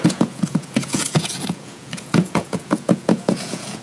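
Light, irregular taps and knocks, a few per second, with a brief hiss about a second in.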